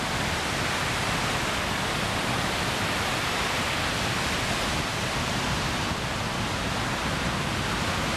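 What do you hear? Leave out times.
Ocean surf breaking on a sandy beach, a steady even wash of noise.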